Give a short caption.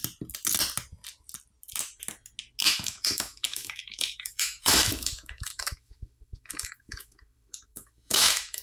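Plastic crackling and snapping as the phone's battery is pulled free on its plastic pull pouch.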